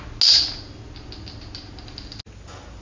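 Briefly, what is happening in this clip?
Close-miked eating sounds: chewing and crunchy bites of food.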